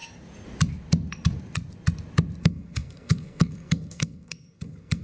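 Stone pestle pounding peeled garlic cloves in a green stone mortar, crushing them to a coarse paste: steady dull thuds about three a second, with a brief pause near the end.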